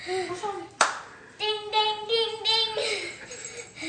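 A voice singing four held notes of a little tune, after a single sharp smack, like a clap, about a second in.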